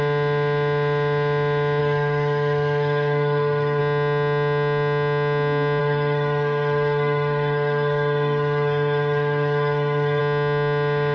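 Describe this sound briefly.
A sound installation's steady drone: a low hum with a strong higher tone and many overtones stacked above it, unchanging in pitch and level.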